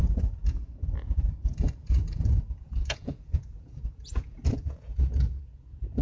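Cab noise of a 2004 Chevrolet Silverado pickup rolling slowly: a low engine and road rumble, broken by irregular clicks and knocks at uneven intervals.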